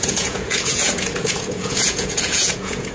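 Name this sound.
onion peeling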